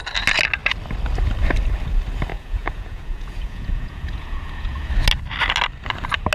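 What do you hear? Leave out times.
Close, irregular handling noises.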